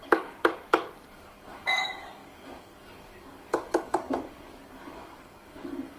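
A run of four sharp taps or knocks within about a second, a single short ringing clink about one and a half seconds in, then another run of four quick taps about three and a half seconds in.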